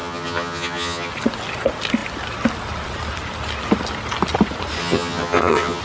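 Goats' hooves knocking and clattering in irregular, uneven strikes, with a short flurry of louder knocks near the end, over a steady low rumble.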